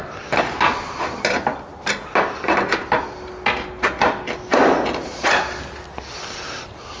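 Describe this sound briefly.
Hand work on a steel standing seam roofing panel at a wooden bench: tin snips cutting the metal, and the panel and hand tools knocking against the bench. It comes as a string of irregular clicks and clacks.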